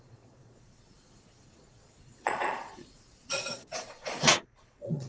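Metal spoon scraping and clinking against a sauté pan of cooking shrimp: quiet at first, then a scrape about halfway through and a quick run of ringing clinks, the loudest near the end.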